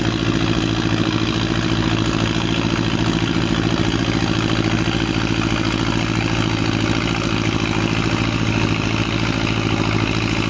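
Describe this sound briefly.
Antique tractor engine running steadily under load at an even pitch as it pulls a weight-transfer sled down the track.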